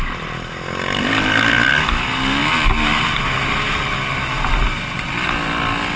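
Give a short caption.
KTM EXC-F 250's single-cylinder four-stroke engine being ridden hard, its pitch rising and falling again and again as the throttle opens and closes. A steady rushing noise runs under it.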